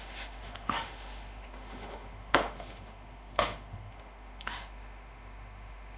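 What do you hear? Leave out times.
Close-miked eating: chewing and slurping of spicy instant noodles with scattered clicks of a fork and spoon on the plates, over a steady electrical hum.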